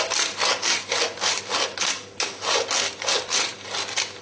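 Hand-held pepper mill grinding peppercorns: an even run of short grinding strokes, about three or four a second, that stops shortly before the end.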